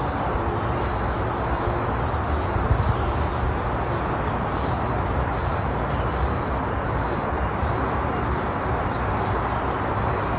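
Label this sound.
bird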